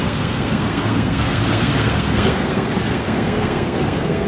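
Boat engine running with a steady low hum, under wind buffeting the microphone and water moving around the hull.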